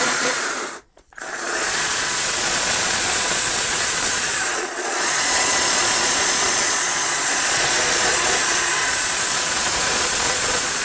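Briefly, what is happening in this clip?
Stihl battery-powered chainsaw running and cutting into wood, carving a trunk, with a high hiss of the chain and a steady motor whine.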